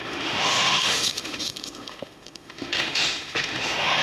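Lab trolley rolling along its track, the rolling noise growing louder for about a second as the falling mass accelerates it, ending sharply with a knock. A few clicks and knocks follow, then another rolling swell near the end as the trolley is run back along the track.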